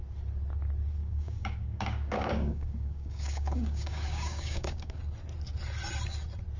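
Packaging rustling and tearing as the sections of a fly rod are unpacked by hand, with a few sharp clicks about two seconds in. A steady low hum runs underneath.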